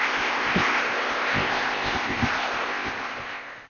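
Audience applauding, steady until it cuts off abruptly near the end.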